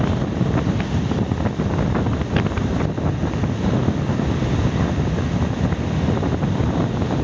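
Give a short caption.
Steady rumble of wind buffeting the microphone together with the road noise of a car driving along wet streets.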